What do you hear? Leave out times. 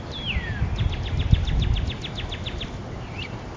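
Northern cardinal singing: three loud whistles that each slide down in pitch.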